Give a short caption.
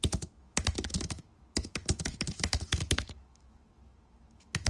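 Fast typing on a computer keyboard.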